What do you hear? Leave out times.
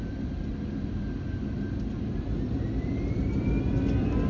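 Airbus A320 jet engines heard from inside the cabin: a steady low hum while taxiing.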